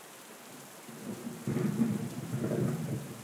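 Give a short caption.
Thunderstorm.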